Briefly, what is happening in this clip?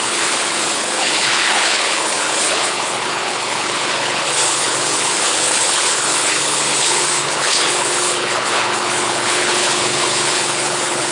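Hose nozzle spraying liquid, a steady hiss.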